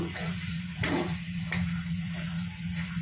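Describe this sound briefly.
Steel ladle stirring eggplant into a frying masala in a pan: a steady sizzle with a few sharp clinks of the ladle against the pan.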